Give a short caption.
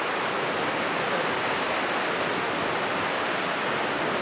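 Dettifoss, a very powerful waterfall, making a steady, unbroken rush of heavy falling and churning water.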